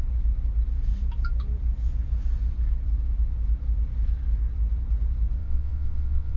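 Diesel truck engine idling: a steady low rumble.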